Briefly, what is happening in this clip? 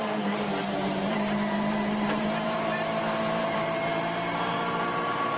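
Rally car's engine heard from inside the cabin, running steadily under load.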